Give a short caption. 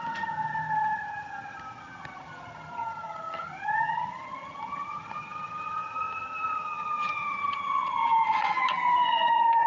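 German Shepherd dog howling along with passing emergency vehicle sirens.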